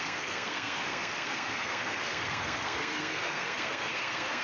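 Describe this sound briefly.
Heavy rain pouring down steadily, running off tarpaulin canopies and splashing onto flooded ground.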